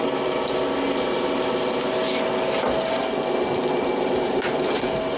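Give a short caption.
Electric potter's wheel motor running with a steady whirring hum, with a few light knocks from clay and tools.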